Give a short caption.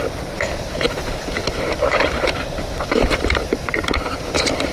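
Irregular rustling of leaves and twigs with sharp clicks and knocks of handled gear, as the player shifts and crouches in the undergrowth.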